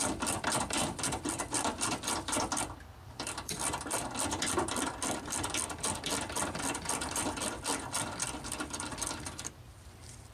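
Hand ratchet with a 10mm socket clicking rapidly as it turns out a radiator mounting bolt. The clicking pauses briefly about two and a half seconds in, gives one louder click just after, and stops near the end.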